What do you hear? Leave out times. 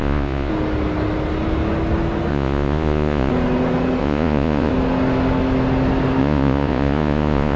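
Can-Am X3 side-by-side driving steadily along a gravel road, its engine note drifting gently up and down over tyre and wind noise.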